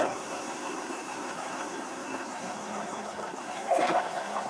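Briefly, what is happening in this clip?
Stepper motor driving a ball-screw axis on a home-built CNC router gantry, running with a steady whine of several tones.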